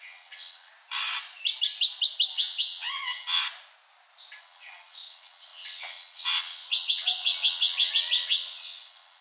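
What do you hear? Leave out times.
Ashy drongo singing.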